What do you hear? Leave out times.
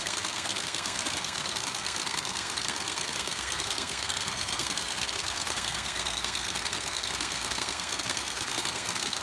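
HO scale covered hopper cars of a long model freight train rolling past on the track, their wheels making a steady, dense rattle.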